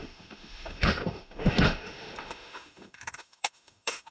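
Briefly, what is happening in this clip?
Scattered knocks and clicks of tools and debris being picked up off the floor.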